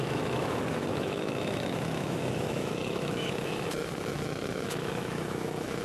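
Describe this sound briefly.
Steady low rumble of a large vehicle engine running.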